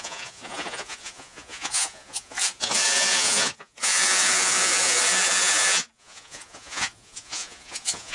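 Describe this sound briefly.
Sharp clicks and knocks of parts being fitted back on.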